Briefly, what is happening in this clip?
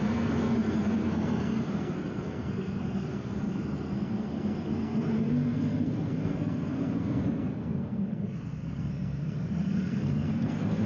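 A truck's engine running steadily with a low drone whose pitch shifts a little.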